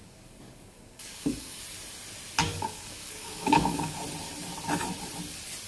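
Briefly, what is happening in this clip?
Oats boiling in a metal pot on a gas stove.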